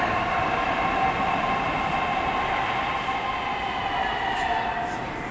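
St Petersburg metro train of the 81-722 'Yubileyny' type pulling into the station, a rumble of wheels on rail with a steady whine from its traction drive. The whine and rumble fade near the end as the train slows to a stop.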